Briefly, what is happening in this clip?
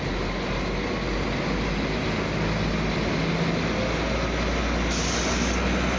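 A train at a station platform: a steady low rumble from the train.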